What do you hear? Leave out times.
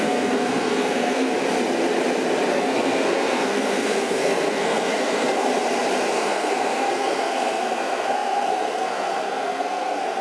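EU160 (Newag Griffin) electric locomotive hauling a passenger train past the platform. Its drive gives whining tones that shift and glide upward, over the rumble of wheels on rail.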